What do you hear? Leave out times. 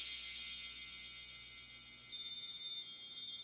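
High metal chimes ringing like wind chimes: a cluster of bright tones keeps sounding and overlapping, with fresh strikes several times.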